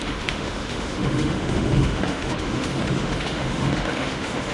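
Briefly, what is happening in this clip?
Steady tropical rain falling on rainforest foliage.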